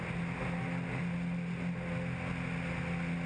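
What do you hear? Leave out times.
Maule M4 floatplane's piston engine and two-blade propeller running at high power through takeoff and climb: a loud, steady drone with a strong low hum, over a rush of wind and airflow noise from under the wing.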